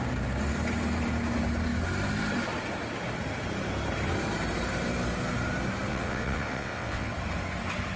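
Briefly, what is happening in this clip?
Level-crossing warning bell ringing in a steady repeating tone as a Hankyu electric train passes.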